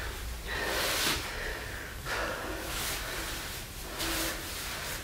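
A man breathing hard through his nose and mouth while exercising: a series of short, hissy breaths, one every second or two.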